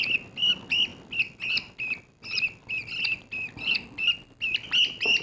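Budgerigar chicks giving rapid, repeated high chirps, about four a second without pause: the rhythmic food-begging calls of hand-fed baby budgies.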